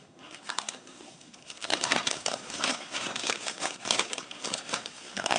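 Newspaper packing being handled and unfolded by hand: newsprint rustling and crinkling, sparse at first and busier from about one and a half seconds in.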